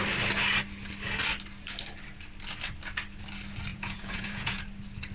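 Aluminium foil crinkling and rustling as string is wound around a foil-covered pudding basin, loudest in the first second, then softer scattered crinkles with one sharper click about one and a half seconds in. A faint steady hum sits underneath.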